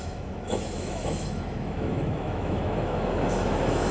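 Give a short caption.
A two-car set of KiHa 48 diesel railcars drawing near and passing.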